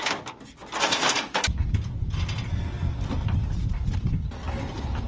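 Wooden boat deck scraping and rubbing against a jon boat's hull as it is lifted and pulled out, in two rough bursts near the start, followed by a steady low rumble.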